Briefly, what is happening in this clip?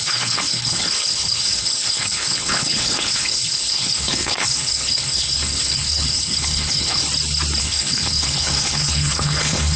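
Crickets and other night insects trilling steadily in two high-pitched bands, the lower one pulsing rapidly.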